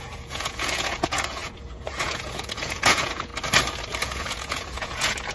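Black plastic mailer bag being torn open and handled, with irregular crinkling and crackling.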